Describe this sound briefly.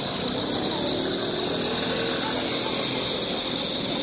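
A steady high hiss over faint, indistinct background voices.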